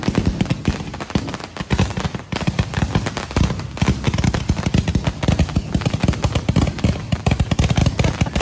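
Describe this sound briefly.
A consumer firework cake of several hundred shots firing in rapid succession.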